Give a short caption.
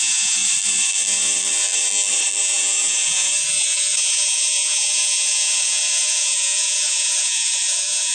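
Cartridge pen tattoo machine running steadily with a high, even buzz as the needle lines ink into the skin of a forearm.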